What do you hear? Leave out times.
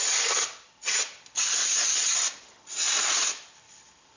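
Aerosol can of brake cleaner sprayed in five short hissing bursts onto the AC line fittings, cleaning them before they are disconnected.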